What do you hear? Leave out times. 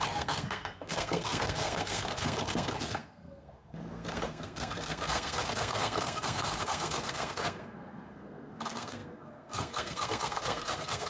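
A carrot grated by hand on a stainless steel box grater: quick, rhythmic rasping strokes, stopping briefly a few times.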